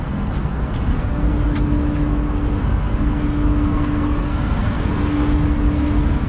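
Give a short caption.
A loud, steady low rumble with a faint hum that comes and goes.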